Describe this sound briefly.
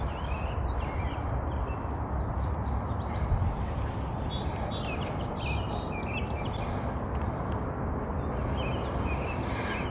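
Small songbirds chirping and twittering on and off over a steady low rumble.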